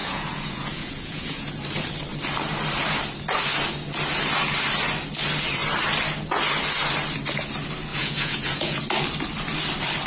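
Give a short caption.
Hands squishing and raking through wet red dirt and cement slurry.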